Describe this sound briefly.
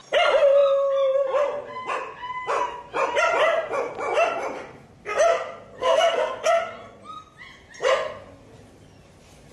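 Fifteen-day-old Kanni puppies whining and yelping, with high-pitched cries coming in bouts of several calls and short pauses between the bouts.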